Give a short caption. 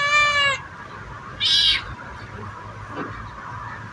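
A cat meowing.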